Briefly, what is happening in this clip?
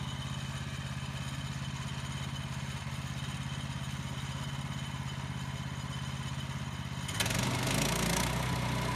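Gas engine of a Woodland Mills portable bandsaw mill running steadily.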